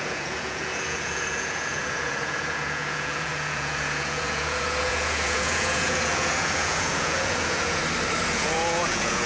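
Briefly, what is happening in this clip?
Diesel engines of loaded sugarcane trucks running as they approach and pass on the road.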